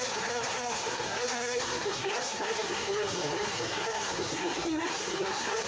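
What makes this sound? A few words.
motorcycle engine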